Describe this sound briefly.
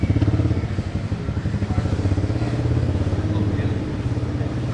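Street traffic: motorbike engines running and passing.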